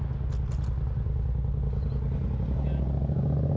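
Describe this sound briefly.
Motor vehicle engine running as it drives, a steady low drone.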